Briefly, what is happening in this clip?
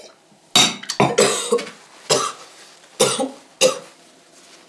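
Cutlery clinking and scraping on a plate in irregular clicks, with several louder bursts of noise in between.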